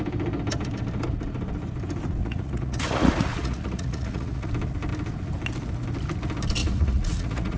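A round mesh crab pot thrown from a boat splashes into the water about two and a half seconds in. Small clicks and creaks of gear sound around it, over a steady low rumble.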